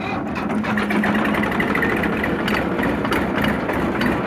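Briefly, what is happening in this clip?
A few faint clicks.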